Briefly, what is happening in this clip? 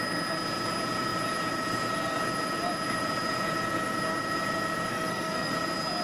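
Helicopter in flight, heard from inside the cabin: a steady drone of engine and rotor with constant whining tones over it.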